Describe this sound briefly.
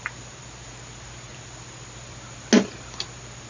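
Scattered clicks and light metallic clatter of hand tools and sockets being picked up and handled.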